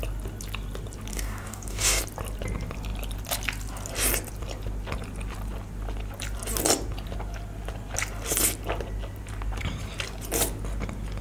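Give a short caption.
A person eating close to the microphone: chewing.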